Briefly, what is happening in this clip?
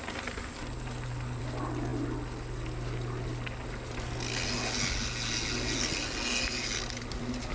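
Mountain bike riding along a dirt trail.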